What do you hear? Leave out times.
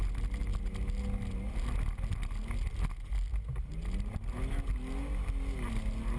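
Off-road 4x4's engine running as it drives a dirt trail, its pitch rising and falling with the throttle, over a heavy low rumble of wind and rough ground on the hood-mounted microphone.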